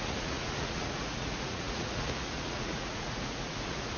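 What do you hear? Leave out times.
Steady sizzling of garlic, shallots and shrimp frying in butter in a skillet.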